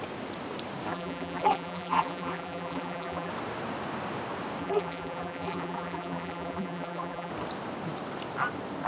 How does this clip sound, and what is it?
Soundscapes > Nature
pink flamingo at Branféré
bird, birdsong, field-recording, nature